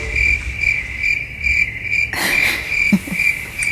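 Cricket-like chirping: a steady run of evenly spaced high-pitched pulses.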